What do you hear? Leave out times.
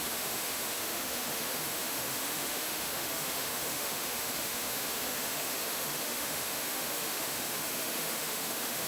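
Waterfall pouring down a rock face into a plunge pool: a steady, even rush of falling water that does not change.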